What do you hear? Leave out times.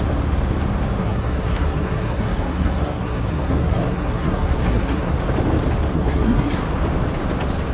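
Heavy semi truck running: a steady low engine and rolling noise.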